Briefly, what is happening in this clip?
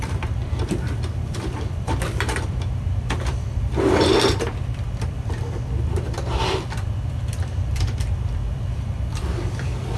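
Plastic Lego train cars being handled and set down on the track: scattered light clicks and knocks over a steady low hum.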